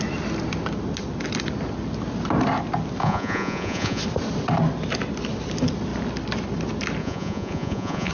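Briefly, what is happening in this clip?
Scattered light knocks and clicks of a wooden stool and its screws being handled.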